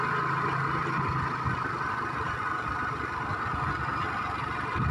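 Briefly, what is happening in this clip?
Engine of a slow-moving road vehicle running steadily.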